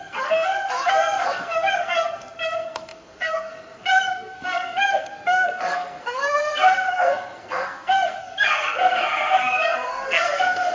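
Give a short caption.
A pack of rabbit dogs baying and yelping on a rabbit's trail, several voices overlapping, as they run the rabbit.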